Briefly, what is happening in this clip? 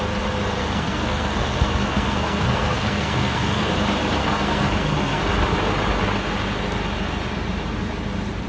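Small truck's engine running as it drives slowly up a narrow street toward and past.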